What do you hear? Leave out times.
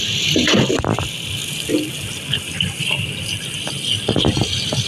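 Wet curtains being lifted and wrung by hand over a steel basin of soapy water: splashing and water streaming back into the basin in several bursts.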